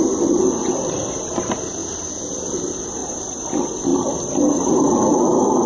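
A troop of howler monkeys roaring together: a deep, continuous rasping chorus that swells louder near the end.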